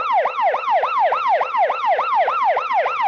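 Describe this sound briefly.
Ambulance siren in fast yelp mode.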